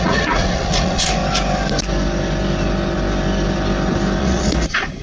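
A steady low hum that cuts off suddenly about four and a half seconds in, with a few light knocks and clicks over it, then a sharp clink near the end as a spoon and plate of cream filling are handled.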